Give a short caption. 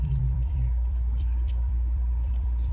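Small clicks and soft fabric rustling from a plastic fashion doll and her clothes being handled as a t-shirt is pulled on, over a steady low hum.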